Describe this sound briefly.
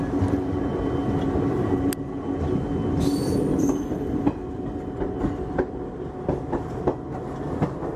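Passenger coaches of an express train rolling and gathering speed, heard from an open coach doorway. A steady wheel rumble runs throughout, with many clicks from rail joints and a few brief high wheel squeals.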